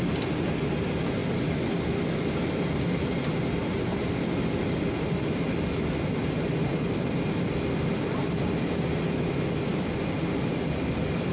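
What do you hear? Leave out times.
Steady jet airliner cabin noise inside a Boeing 737 on approach: a constant rush of airflow and engine drone with a few held tones.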